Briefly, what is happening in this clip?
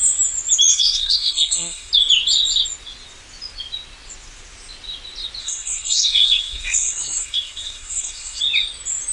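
Small birds chirping and twittering in quick, high, irregular bursts of calls and trills.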